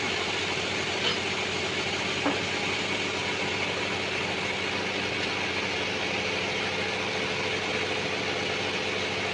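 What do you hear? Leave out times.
Band sawmill running steadily while its blade saws a large albasia (sengon) log into boards.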